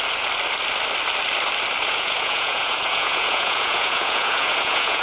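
A large seated audience applauding: a steady, dense mass of clapping that grows slightly louder toward the end.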